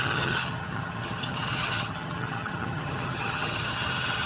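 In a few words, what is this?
wood lathe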